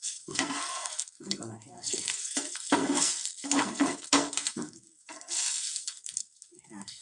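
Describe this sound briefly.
Potato-poha cutlets sizzling in oil on a hot dosa tawa, the sizzle coming in irregular bursts as the patties are laid down and pressed on the pan.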